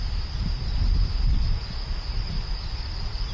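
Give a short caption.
Field ambience: insects trilling in one steady high-pitched drone, over a low rumble that swells and fades.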